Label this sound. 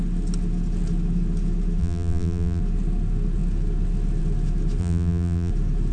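hum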